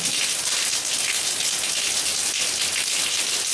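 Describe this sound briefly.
Heavy rain pouring down on pavement and grass, a steady hiss full of fine drop ticks.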